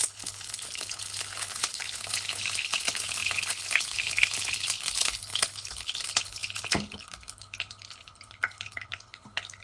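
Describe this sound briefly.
Hot oil and ghee sizzling and crackling in a pan.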